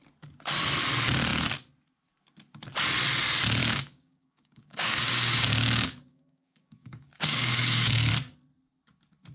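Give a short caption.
Cordless impact driver running down the crankcase bolts of a Yamaha YFZ450R engine one after another.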